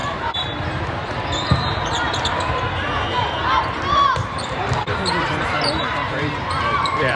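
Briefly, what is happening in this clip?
Volleyball rally sounds in a large hall: many overlapping voices of players and spectators, with the ball being struck and shoes squeaking on the sport court.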